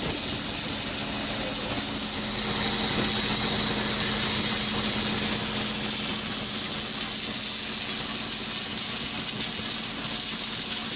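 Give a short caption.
Submerged arc welding rig running: a steady machine hum with a constant hiss, the arc buried under granular flux.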